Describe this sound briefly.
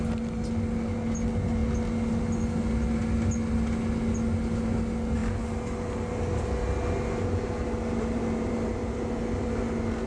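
Diesel-electric freight locomotive running, heard from inside its cab.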